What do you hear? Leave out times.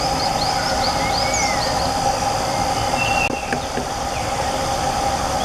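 Forest ambience.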